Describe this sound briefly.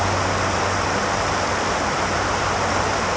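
Steady rushing hiss of shallow river water flowing over rocks, with a low steady hum underneath.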